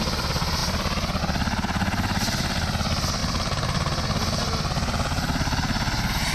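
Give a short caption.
US Army UH-60 Black Hawk helicopter running on the ground, its turbine engines and turning main rotor giving a steady, rapid thudding with a whooshing wash over it.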